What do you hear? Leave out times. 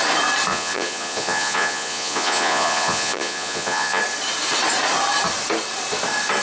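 Automatic rotary wine-bottling machine running.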